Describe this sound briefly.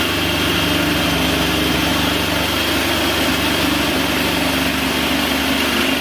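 Cordless drill driving a reciprocating saw attachment.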